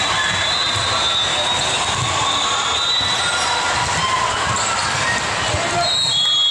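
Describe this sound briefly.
Busy multi-court gymnasium during volleyball play: a steady din of many voices, with volleyballs being struck and bouncing on the hardwood floor.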